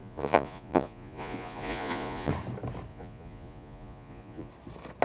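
Handling of plastic cassette cases and packaging: a few sharp plastic clicks, with a stretch of crinkly rustling in the middle.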